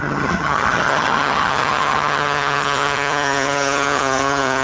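Twin-engine jet airliner's turbofans at takeoff power on the takeoff roll: a broad, loud rush with steady droning tones underneath, swelling and then easing off as the aircraft pulls away. Wind buffets the microphone at the start.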